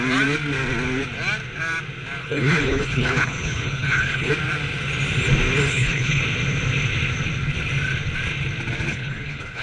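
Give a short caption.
Motocross dirt bike engine heard up close from the bike itself, revving up and dropping back over and over as the rider accelerates, shifts and slows through the track's straights and turns.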